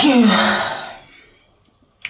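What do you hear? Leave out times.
A woman sneezing repeatedly, pollen-allergy sneezes.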